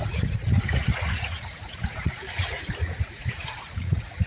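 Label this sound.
water waves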